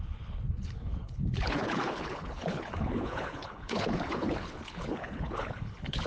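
Paddle strokes dipping and splashing in the water, a fresh stroke every couple of seconds, with wind rumbling on the microphone.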